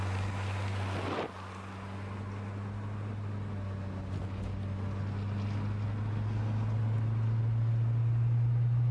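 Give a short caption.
Car engine running under way over road and wind noise.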